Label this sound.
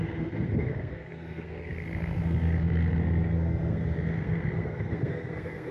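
light aircraft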